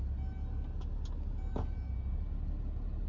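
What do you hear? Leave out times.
Cab of a 2005 Chevrolet C6500 truck.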